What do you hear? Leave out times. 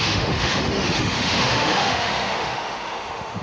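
SNCF TGV double-unit high-speed train passing through a station without stopping.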